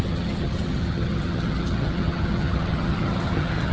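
Steady mechanical hum with a constant low rumbling noise beneath it.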